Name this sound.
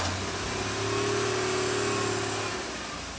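garbage truck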